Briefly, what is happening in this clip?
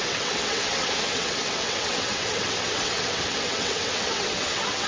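Water jets of a lit fountain spraying and splashing back into the pool, a steady rushing hiss of falling water.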